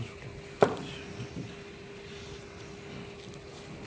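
One sharp knock about a second in as a small object is set down on the newspaper-covered work table, over a faint steady hum.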